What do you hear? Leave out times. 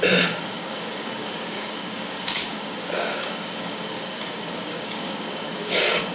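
Scattered clicks and knocks and a few short rustles over a steady background hiss, as a phone is plugged into the computer with a USB cable.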